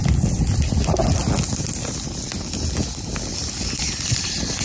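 Small wood campfire crackling faintly, with irregular sharp pops about once a second over a low rumble.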